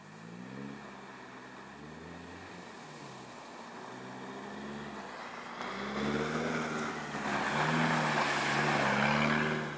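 Nissan Patrol GR 4x4 engine revving up and down as it drives through mud, growing louder as it comes close. Its spinning tyres throw up mud with a loud hiss from about 7 to 9 seconds in.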